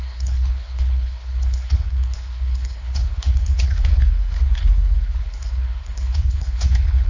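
Scattered clicks of a computer mouse and keyboard, some in quick pairs, over a continuous low hum.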